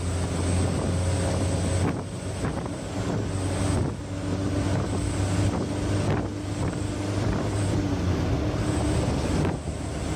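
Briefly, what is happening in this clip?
A truck's engine running hard at speed, heard from inside the cab, over steady road and wind noise, with occasional short thumps.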